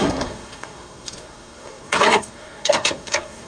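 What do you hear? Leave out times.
Grizzly G0602 bench lathe winding down after being switched off.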